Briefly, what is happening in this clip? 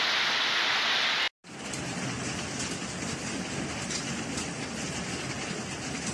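Heavy hailstorm: a dense, steady roar of hail and rain pelting down.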